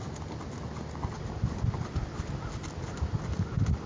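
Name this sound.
horse hooves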